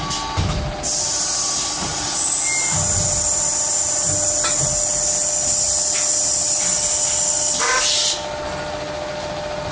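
Automatic hydraulic stretching press running through a pressing cycle over a steady machine hum. A loud high hiss starts about a second in and stops about eight seconds in, with a thin steady whine in it and a few low knocks.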